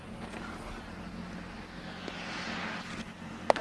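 A baseball bat striking a pitched ball near the end: two sharp cracks in quick succession, over a faint steady low hum.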